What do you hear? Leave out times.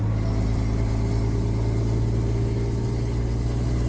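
A Volvo tipper-grab lorry's 550 bhp diesel engine with a straight-through Truckmax exhaust, heard from inside the cab while driving: a steady, deep engine drone whose note steps and briefly dips several times.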